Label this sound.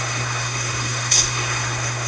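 water tap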